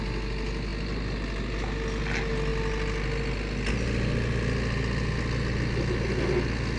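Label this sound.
skid steer loader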